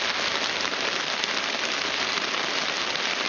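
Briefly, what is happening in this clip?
Heavy rain pouring steadily in a thunderstorm: a loud, even hiss of countless drops.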